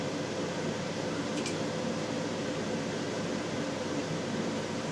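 Steady mechanical hum, like a fan or air conditioner running, with a faint tick about one and a half seconds in.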